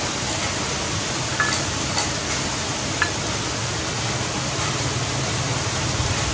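Heavy rain falling, a steady even hiss, with a few light clicks in the first half.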